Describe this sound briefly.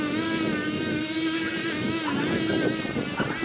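Gas string trimmer running hard while cutting down overgrown weeds and brush, its engine speed rising and falling constantly as the line bogs in the growth and frees again.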